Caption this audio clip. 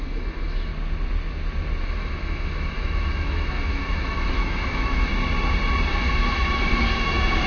Electric Train Pulls Up
A Deutsche Bahn DB electric RE (regional) train pulling up at a station (Gesundbrunnen, Berlin).
Recording binaurally using Primo EM258s into a Sony PCM A10.